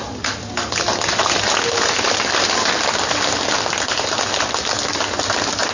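Crowd applauding an unveiling: dense clapping that swells in about half a second in and keeps up steadily.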